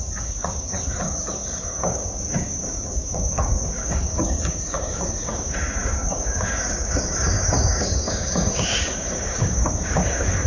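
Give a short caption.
Insects trill in a steady, even, high-pitched buzz.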